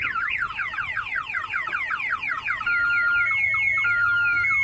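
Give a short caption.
Clifford car alarm siren going off as someone tries to start the armed vehicle, cycling through its tones.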